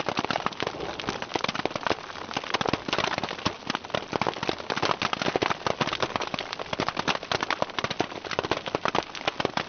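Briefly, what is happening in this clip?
Large hailstones hitting a tarp shelter and the ground around it: a dense, continuous rattle of many small impacts.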